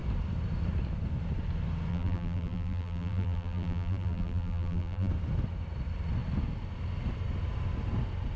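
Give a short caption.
Steady road noise from a moving vehicle: engine and tyres under a heavy low rumble of wind buffeting the microphone, with a faint held whine.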